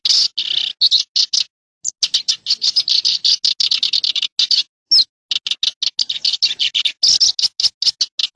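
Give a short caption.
Small songbird singing.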